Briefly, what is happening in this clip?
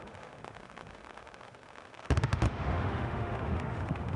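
Daytime fireworks.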